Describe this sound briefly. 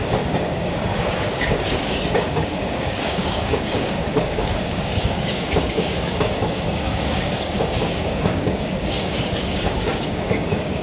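Container freight train's loaded flat wagons running past at close range, a steady rumble with the wheels clicking over rail joints.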